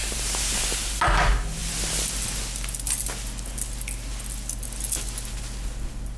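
Light handling noises close to the microphone: scattered small clicks and clinks, with one louder short sound that falls in pitch about a second in.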